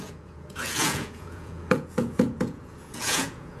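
Steel mason's trowel scraping cement glue against a ceramic building block in short rasping strokes, with a quick run of several strokes about two seconds in.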